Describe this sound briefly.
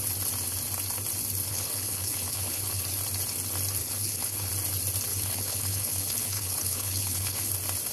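Kenmore 80 Series direct-drive top-loading washing machine in its wash fill: water running steadily into the tub over a load of towels, with a steady low hum beneath.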